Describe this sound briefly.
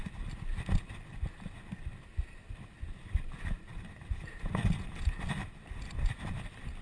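Wind buffeting the microphone and riding noise from a bicycle moving at speed, a continuous low rumble. Sharp knocks and rattles come from bumps.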